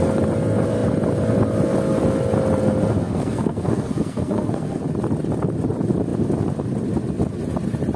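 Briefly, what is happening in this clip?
Wind rumbling on the microphone aboard a small boat at sea, with a boat engine's steady hum.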